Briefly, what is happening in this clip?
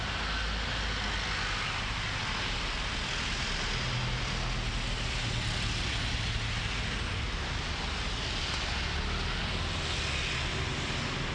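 Roadside traffic: a steady hum of running vehicles.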